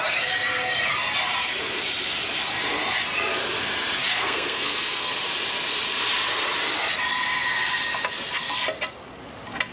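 Garden hose spraying water onto aluminum engine parts to rinse out old sealant debris: a loud, steady hiss of spray that cuts out for about a second near the end, then resumes.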